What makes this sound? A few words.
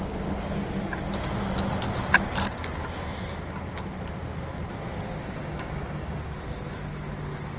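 vehicle engine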